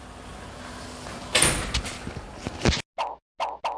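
A metal-framed glass door being pushed open and swung, rattling and knocking, with a sharp knock about three seconds in. After that come a few short separate bursts, each cut off cleanly.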